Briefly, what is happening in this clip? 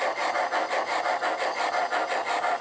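MTH Premier O-gauge Climax geared steam locomotive's sound system playing a fast, even steam chuff as the model runs.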